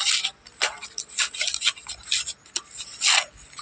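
A cardboard box of slate pencils being handled and a pencil drawn out: scattered short scrapes and rubs, with a longer scrape about three seconds in.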